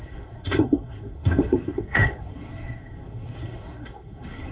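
A few short knocks and clatters of stone, the loudest a sharp clack about two seconds in, as the stone grinding roller is set down on the stone grinding slab.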